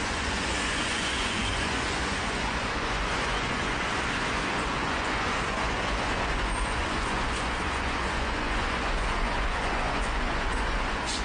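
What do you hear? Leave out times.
Street traffic.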